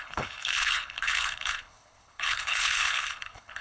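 Red insulated crimp terminals poured from one clear plastic box into another, rattling against the plastic and each other in two pours of about a second each.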